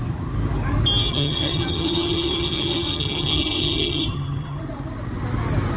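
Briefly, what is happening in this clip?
Busy street noise with voices and repeated vehicle horns.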